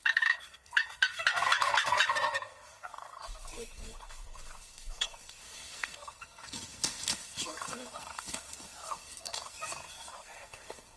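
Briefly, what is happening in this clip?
Wild turkey toms gobbling close by.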